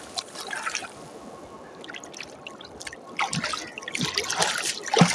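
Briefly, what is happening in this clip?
A hand paddling in canal water beside a rubber inner tube.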